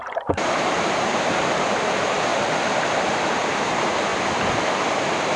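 Mountain stream water rushing and splashing over rocks in a small cascade: a steady, even rush that comes in abruptly just under half a second in.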